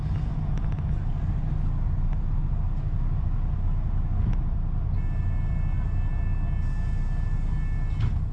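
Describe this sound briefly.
A double-decker bus heard from inside on the move: the engine and road noise run steadily, with light rattling ticks from the bodywork.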